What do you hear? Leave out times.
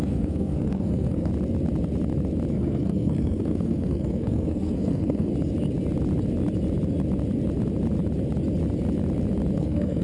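Cabin noise of an Airbus A319-112 climbing after takeoff, heard inside the cabin beside the wing: the CFM56 turbofans and the airflow make a loud, steady low rumble that does not change.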